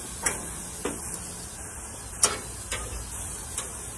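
Metal tongs clicking against the gas grill's grates as steaks are handled: four sharp clicks, the loudest about two and a half seconds in, over a low steady background.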